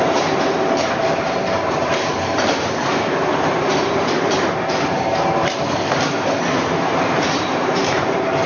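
Paper-processing machine running as it draws brown kraft paper off a roll: a steady mechanical clatter with irregular knocks throughout.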